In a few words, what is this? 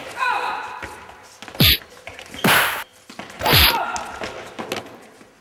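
punch sound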